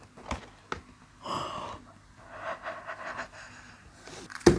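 McD fried-chicken cardboard box being handled and opened: soft clicks and paper rustles, with a sharp breath about a second in and a louder burst of crackling near the end.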